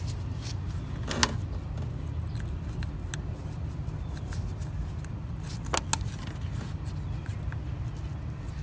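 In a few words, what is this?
cam sensor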